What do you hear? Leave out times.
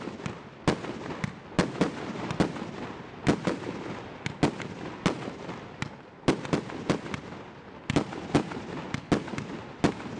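A 200-shot compound firework cake firing a steady barrage.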